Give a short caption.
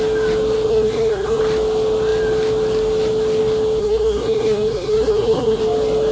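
A steady, unwavering mid-pitched tone, like an electrical whine, with faint light scraping from a spoon stirring tomato sauce in a stainless steel pot.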